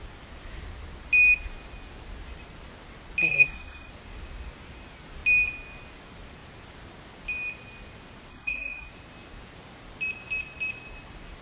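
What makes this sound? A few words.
beeper collar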